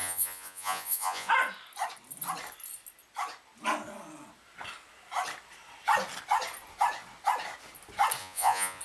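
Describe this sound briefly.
Dogs play-wrestling, a Scottish terrier puppy and a Labrador-mix dog, with many short barks and yips in quick succession.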